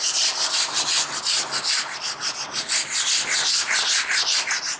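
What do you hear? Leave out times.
Whiteboard duster wiping marker off a whiteboard.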